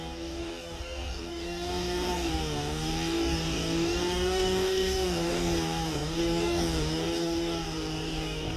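Two-stroke chainsaw running at high revs while cutting through a fallen tree, its pitch sagging and recovering several times as the chain bites into the wood.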